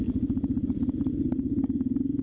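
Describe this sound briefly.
Trail motorcycle engine running steadily while riding along a rough dirt track, its note wavering only slightly.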